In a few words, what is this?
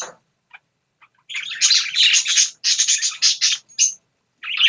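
parakeet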